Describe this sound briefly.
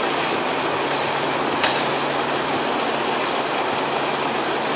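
An insect chirping.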